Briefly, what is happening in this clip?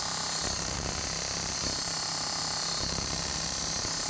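Belt grinder running while a drill bit held in a fixed-angle jig is ground against the abrasive belt over the contact wheel, a steady grinding noise.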